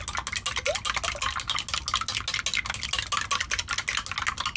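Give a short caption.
Eggs being beaten with long wooden cooking chopsticks in a small stainless steel pot.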